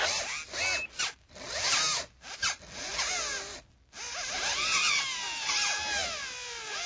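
Electric motor whirring like a power drill in short, choppy bursts, then running more steadily with a whine that slides up and down in pitch from about halfway through: a robot-arm motor sound as the arm's control joystick is worked.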